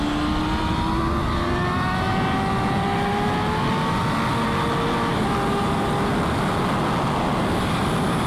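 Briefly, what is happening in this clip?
2018 Kawasaki ZX-6R's inline-four engine running at speed on a racetrack, heard from onboard under a heavy rush of wind.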